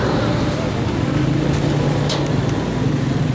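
Indistinct voices over a steady noisy background, with one sharp click about two seconds in.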